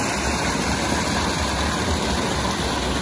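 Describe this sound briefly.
Mountain stream water rushing in a steady, even hiss.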